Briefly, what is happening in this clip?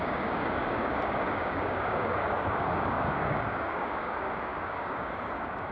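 Boeing 747 jet engines going by.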